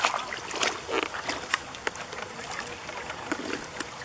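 Water splashing and sloshing as a dog wades from shallow rocks into a pond and starts to swim, with irregular splashes that are busiest in the first couple of seconds and thin out after.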